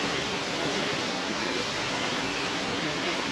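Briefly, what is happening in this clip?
Androscoggin River's Great Falls in high water.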